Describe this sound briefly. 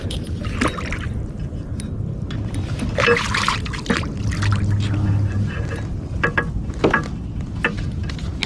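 Water splashing and sloshing beside a kayak as a hooked redfish thrashes at the surface during the fight, with scattered sharp knocks at irregular intervals.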